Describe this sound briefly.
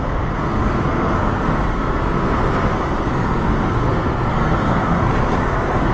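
Steady road noise inside a car cruising at about 65 mph: tyres on the highway and the engine running under a constant drone, with a few faint light clicks.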